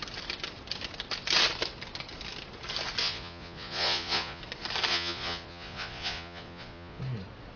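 Packaged fruit pie's wrapper being torn open and crinkled by hand, in a series of uneven crackling bursts.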